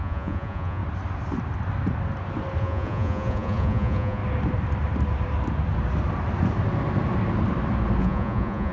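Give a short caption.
Outdoor rumble of wind on the microphone under a distant engine drone, whose faint hum falls slowly in pitch as it passes.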